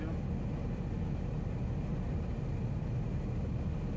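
Steady low rumble of a heavy truck's diesel engine and road noise inside the cab while cruising on the highway.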